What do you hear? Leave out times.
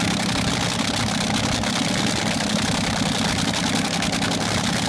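Supercharged, nitromethane-burning engine of an AA/FD fuel dragster cackling at a steady idle, with no revving.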